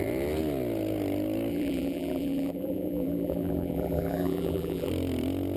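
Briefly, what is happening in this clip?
Pit bike engine being ridden hard, revving up and dropping back over and over as the throttle opens and closes.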